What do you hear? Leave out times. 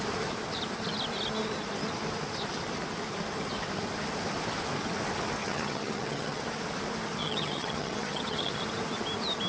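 Waterfall cascading into a pool: a steady rush of falling water.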